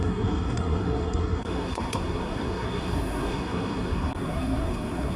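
Steady low rumble of traffic, with two sharp clicks close together a little over one and a half seconds in.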